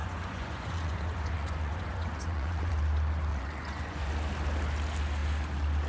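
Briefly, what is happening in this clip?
Wind rumbling on the phone's microphone, over small sea waves lapping against the rocks at the water's edge.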